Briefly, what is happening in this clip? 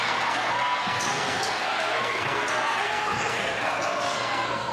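Live basketball game sound in a gym: a ball bouncing on the hardwood court under a steady din of crowd voices.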